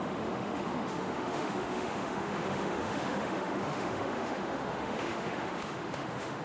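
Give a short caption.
Steady urban background rumble of traffic and a distant train.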